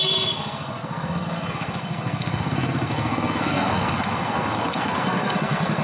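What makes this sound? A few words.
engine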